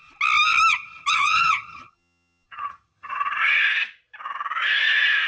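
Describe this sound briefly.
Animal calls one after another.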